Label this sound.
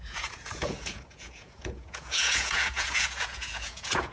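book page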